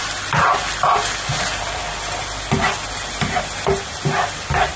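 Tomato sauce with onion and garlic sizzling softly in a non-stick frying pan while a plastic spatula stirs it, scraping across the pan in a series of short strokes, the loudest two about half a second and a second in.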